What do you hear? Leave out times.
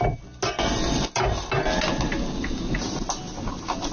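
Slices of hanwoo beef sizzling on a small tabletop grill fired by solid fuel. Metal tongs click against the wire grate now and then as the pieces are placed and turned.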